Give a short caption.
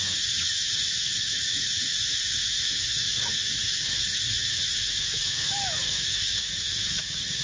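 Steady, unbroken insect chorus, high-pitched and constant.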